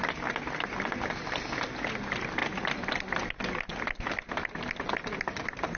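Crowd applauding, a dense run of irregular hand claps with single sharp claps standing out.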